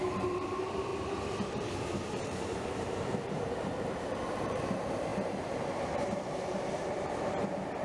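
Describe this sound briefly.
A Seibu 6000 series electric train pulling away from a station platform. The whine of its VVVF inverter and traction motors rises in several tones as it accelerates, over the steady rumble of its wheels on the rails.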